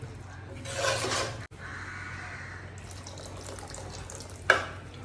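Steel ladle stirring chopped vegetables in an aluminium pressure cooker, then water poured from a plastic jug into the cooker in a steady splashing stream for a second or two. Two sharp knocks near the end.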